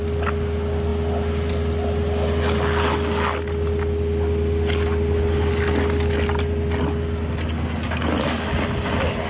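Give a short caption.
Boss Vac 4310 hydrovac's vacuum blower and engine running steadily, with a low hum and a higher steady tone, while the suction tube sucks wet dirt and stones out of a hole. Stones and clods clatter and rattle up the tube.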